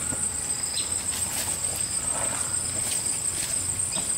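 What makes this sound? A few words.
insects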